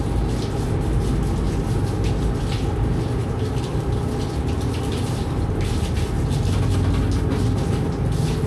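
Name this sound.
garden hose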